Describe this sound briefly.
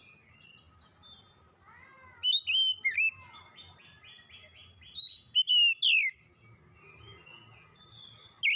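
Oriental magpie-robin singing.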